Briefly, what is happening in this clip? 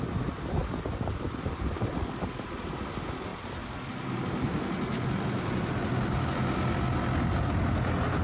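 Ravo 540 STH street sweeper's diesel engine idling steadily.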